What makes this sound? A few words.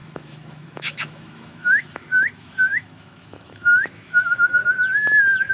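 whistling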